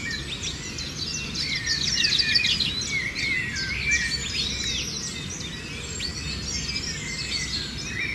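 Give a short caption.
Wild birds chirping and calling densely over a steady low background noise, with fast rattling trills that come in several times.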